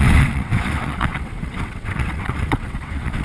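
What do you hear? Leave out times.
Wind buffeting the microphone in uneven gusts of low rumble, with a few faint clicks.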